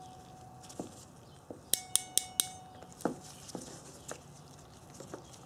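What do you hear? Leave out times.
Ancor 702010 ratcheting crimper clicking as its handles are squeezed down on a heat-shrink crimp connector.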